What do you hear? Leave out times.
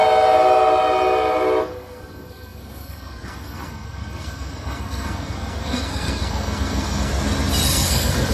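Amtrak passenger train's horn sounds a short chord blast.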